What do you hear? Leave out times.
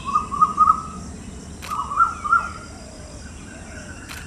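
Birds calling in woodland.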